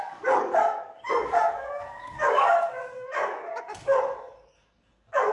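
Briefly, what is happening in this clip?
Shelter dogs in their kennels barking almost continuously.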